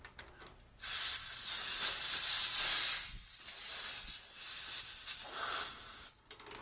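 Compressed-air blow gun blowing chips off a drilled plate in a vise: a loud hiss with a high whistling tone, in several blasts over about five seconds, cutting off suddenly.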